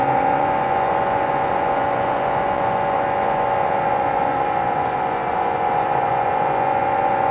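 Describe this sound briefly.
OS FT-120 Gemini II four-stroke glow twin-cylinder engine on a 25% scale RC airplane, running steadily in flight, its pitch swaying gently up and down.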